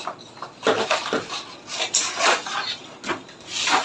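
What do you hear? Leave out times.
Scissors snipping through a paper pattern in a run of irregular cuts, mixed with paper rustling and crinkling as the sheets are lifted and moved.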